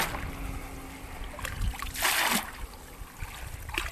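Scoop net sweeping through shallow muddy pond water: two splashy swishes, one right at the start and another a little over two seconds in, as the net is pushed and lifted among the grass to dredge up leeches.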